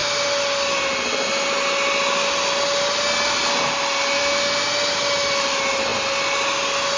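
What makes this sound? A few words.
hand mixer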